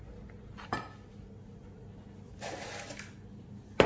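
A spatula knocking and scraping against glass mixing bowls as flour is spooned into beaten eggs: a short clink about a second in, a brief scrape past the middle, and a sharp knock near the end, the loudest of them.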